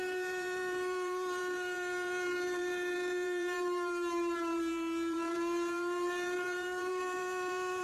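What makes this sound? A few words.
air raid siren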